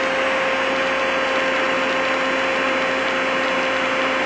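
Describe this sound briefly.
Jabiru UL-450's engine at takeoff power, heard through the headset intercom.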